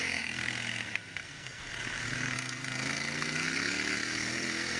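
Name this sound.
racing mower engine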